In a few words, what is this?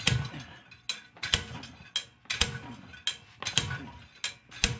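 slide hammer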